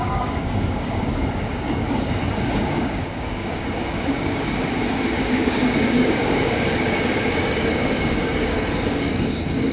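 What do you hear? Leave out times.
An electric commuter train (KRL) pulls into the station with a steady running rumble.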